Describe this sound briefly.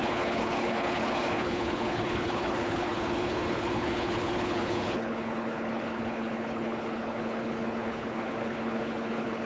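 Diesel engine of an NS Plan U diesel-electric train unit running steadily at standstill, a constant hum with a few held tones.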